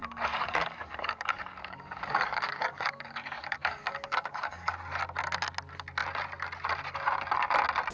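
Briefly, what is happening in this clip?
Thin split-bamboo strands scraping and rustling against each other as they are woven by hand through the spokes of a basket base, with many sharp irregular clicks and snaps as the strands are pulled tight and flex.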